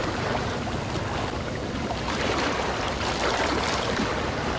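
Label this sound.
rushing noise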